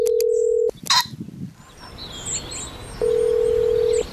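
Telephone ringback tone heard down the line while a call rings out: a steady tone sounding twice, about a second each time, with a gap of over two seconds between, and a click just after the first ring.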